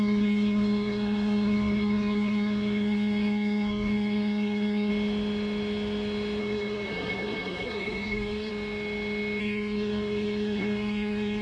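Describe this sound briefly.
Hydraulic power unit of a wooden crane running with a steady, unchanging hum while the hydraulic rams raise the booms under a test load.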